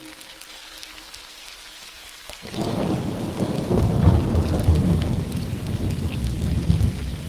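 Rain falling on a river surface, with a loud roll of thunder breaking in suddenly about three seconds in, swelling for a couple of seconds and then rumbling away slowly.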